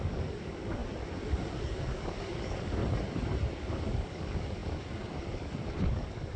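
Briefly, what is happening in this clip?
Hurricane wind gusting across the microphone: a steady, uneven rumble overlaid with the hiss of wind-driven rain.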